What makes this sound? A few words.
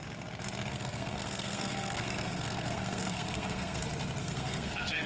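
drag car engine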